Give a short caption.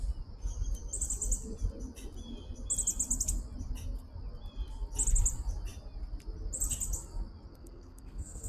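Birds chirping over a steady high insect drone.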